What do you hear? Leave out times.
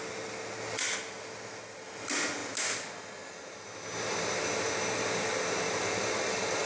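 A lift's machinery and Monarch NICE3000 inverter drive running with a steady whirring hum.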